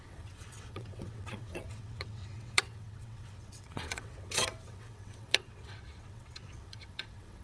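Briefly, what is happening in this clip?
Irregular metallic clicks and clinks of hand tools, a ratchet on a long extension with a T30 Torx socket working throttle body bolts, over a steady low hum.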